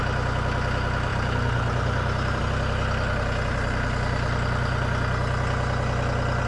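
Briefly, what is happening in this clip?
John Deere compact tractor's diesel engine running steadily at an even speed, heard from the driver's seat.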